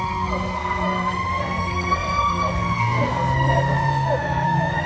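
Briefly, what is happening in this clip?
Fire engine sirens sounding. A long wailing tone holds its pitch, sagging and recovering slowly several times.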